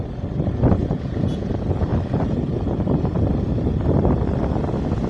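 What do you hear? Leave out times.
Motorcycle riding at road speed: the engine running steadily under heavy wind buffeting on the microphone.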